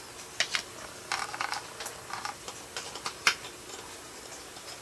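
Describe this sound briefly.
Small resin figure parts clicking and tapping as mushroom pieces are pushed into place on the figure. Scattered light clicks.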